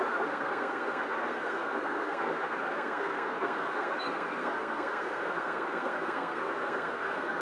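Steady rushing background noise from an open microphone on an online call, with no speech.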